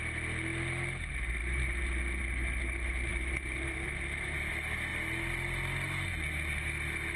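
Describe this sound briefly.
Motorcycle engine running under way, heard from on the bike over steady wind noise.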